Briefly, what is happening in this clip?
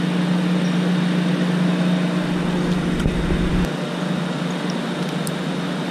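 A steady low motor hum over constant traffic-like background noise.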